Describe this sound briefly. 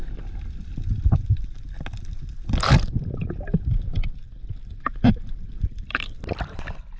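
Water gurgling and sloshing around an action camera moving at and below the sea surface while snorkelling, with a steady low rumble and irregular splashes and bubbling throughout.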